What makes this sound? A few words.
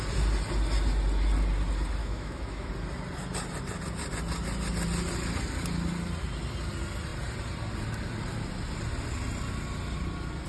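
car engine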